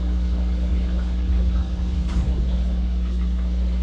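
Steady low hum of aquarium aeration equipment, with the bubbling of an air stone and air-driven sponge filter; one sharp click a little over halfway through.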